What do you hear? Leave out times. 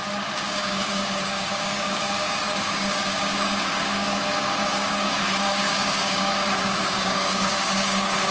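Claas Jaguar 870 forage harvester chopping maize and blowing it into a trailer drawn by a Massey Ferguson tractor: a loud, steady machine noise.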